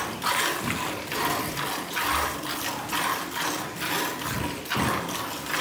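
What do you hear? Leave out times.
Milk squirting from a cow's teats into a steel pail already holding milk, as it is milked by hand: a quick, steady rhythm of frothy squirts from alternating hands.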